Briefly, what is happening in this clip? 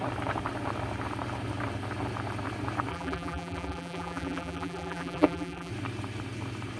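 A pot of macaroni in water at a rolling boil, bubbling densely and steadily over a steady low hum, with a few light ticks.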